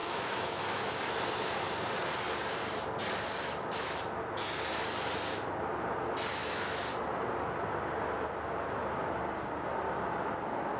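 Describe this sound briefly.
Compressed-air paint spray gun hissing steadily as clear coat is sprayed onto a plastic car bumper.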